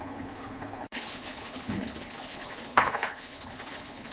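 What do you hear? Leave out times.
Beaten egg sizzling in oil in a frying pan on a gas stove, an even hiss.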